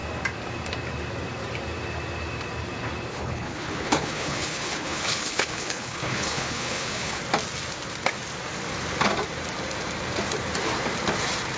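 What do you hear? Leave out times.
A Korean vegetable pancake (jeon) sizzling as it fries in oil in a frying pan, with a spatula scraping and tapping against the pan.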